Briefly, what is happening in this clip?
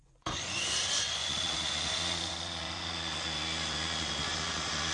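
A few light knocks as a pine board is handled.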